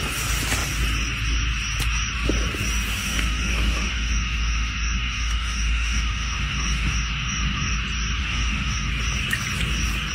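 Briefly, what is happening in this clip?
A steady chorus of insects in the grass.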